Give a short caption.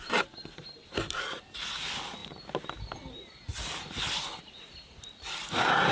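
Knife chopping dried apricots on a wooden cutting board.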